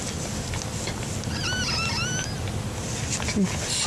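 A newborn cockapoo puppy giving one short, high-pitched, wavering squeal about halfway through, over faint rustling and ticks of hands handling it.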